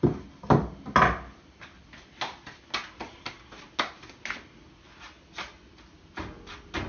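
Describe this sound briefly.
Knocks and taps of flour tortilla dough being rolled out on a kitchen counter with a length of water pipe used as a rolling pin.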